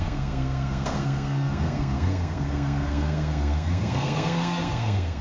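Honda CBR650R's 649cc inline-four idling steadily through its stock exhaust, with one throttle blip about four seconds in that rises and falls back to idle.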